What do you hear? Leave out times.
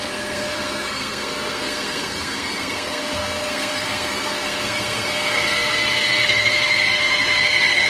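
Bandsaw starting up and running steadily.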